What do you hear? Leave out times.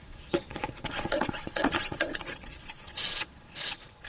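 Insects chirring steadily in a high, continuous drone.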